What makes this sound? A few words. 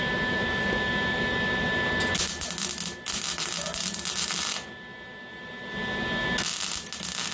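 MIG welder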